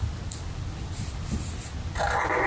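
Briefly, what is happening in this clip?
Black felt-tip marker drawn across paper.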